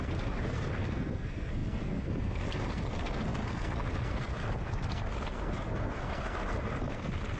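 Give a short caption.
Steady, loud wind buffeting on a bike-mounted or helmet camera microphone during a fast mountain-bike descent, with the rumble of tyres on rough ground and a few knocks from the bike.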